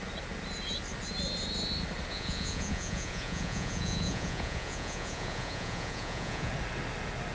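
Outdoor ambience of small birds chirping in short, high, wavering phrases, with groups of rapid high ticking calls, over a low steady rumble. The chirping thins out about halfway through.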